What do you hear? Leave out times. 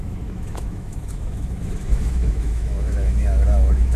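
Low, steady rumble of a car's engine and tyres heard from inside the cabin while driving in slow city traffic.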